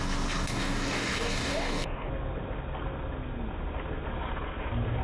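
Slurpee frozen-drink machine running with a steady mechanical hum while slush is pulled from its tap into a cup. About two seconds in, the sound turns duller and noisier.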